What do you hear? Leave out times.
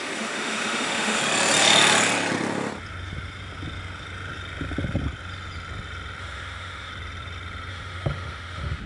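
A vehicle passing close.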